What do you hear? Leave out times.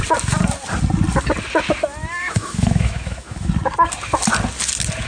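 A spotted hyena and a leopard growling over a kill: repeated bursts of low growling.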